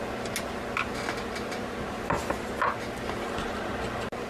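Sharp light clicks and taps of a micro screwdriver and the spool of a Penn Spinfisher V 6500 reel being handled on a wooden bench as the drag screws are worked loose. There are four clicks, the two loudest close together a little past the middle, over a faint steady hum.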